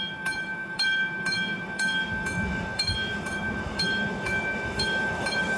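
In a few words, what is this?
crossing bell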